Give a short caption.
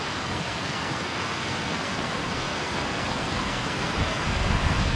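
Kuang Si Falls' cascades: a steady rush of falling water that grows gradually louder.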